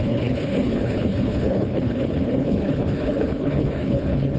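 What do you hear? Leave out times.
Go-kart running at speed around an indoor track, recorded from a camera on the kart.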